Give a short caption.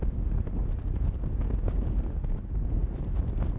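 Wind buffeting the microphone of a camera mounted on the hood of a moving vehicle: a loud, steady low rumble with small irregular gusts, the vehicle's driving noise underneath.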